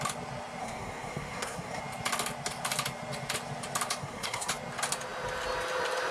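Light, irregular clicks and taps, bunched in the middle, as the LED light whip's threaded quick-release base is handled and screwed into its mount.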